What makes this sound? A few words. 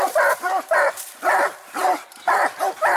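dog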